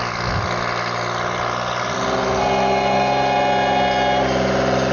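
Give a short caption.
Engine of a small Plymouth narrow-gauge diesel locomotive running steadily as it pushes a snow plow along the track.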